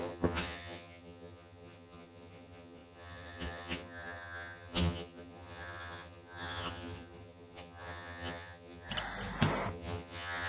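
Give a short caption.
Plastic LEGO pieces handled and pressed together: scattered sharp clicks.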